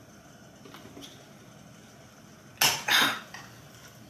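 A pull-tab drink can of carbonated spiked lemonade snapped open near the end: a sharp click of the tab, then a short fizzing hiss. Before it come a couple of faint ticks.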